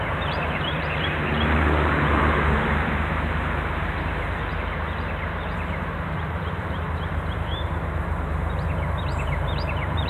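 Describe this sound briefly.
Diesel locomotives of a freight train rumbling low and steady as they come out through a tunnel.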